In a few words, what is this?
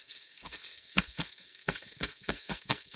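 chopping and frying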